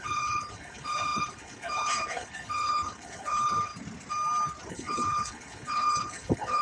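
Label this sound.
reversing alarm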